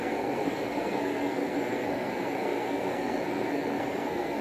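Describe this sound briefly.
Steady loud room noise, a constant low rumble with a faint hum in it and no distinct ball strikes.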